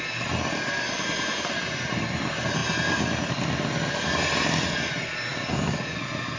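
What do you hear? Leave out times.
Electric hand mixer running steadily, its two beaters churning a thick, dry batter of flour and ground nuts in a glass bowl.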